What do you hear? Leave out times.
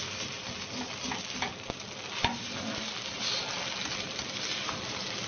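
Chow mein noodles and bean sprouts sizzling in a hot wok, stirred and turned with a spatula that scrapes and clicks against the pan now and then. The noodles are frying hard enough to catch and caramelise.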